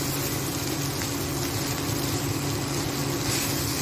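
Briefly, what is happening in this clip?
Steady sizzle of noodles, chicken and vegetables frying in a hot nonstick pan as they are tossed, over the steady hum of an induction cooktop.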